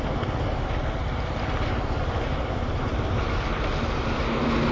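Steady vehicle rumble with wind buffeting the microphone.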